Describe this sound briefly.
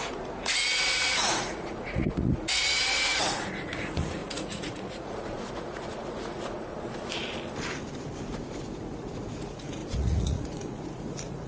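Cordless screwdriver motor running in three short bursts, backing the screws out of a CPU cooling fan.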